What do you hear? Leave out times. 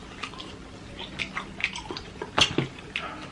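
Wet mouth sounds of people eating sauce-covered hot chicken wings: lip smacking, chewing and sucking sauce off fingers, as scattered soft clicks.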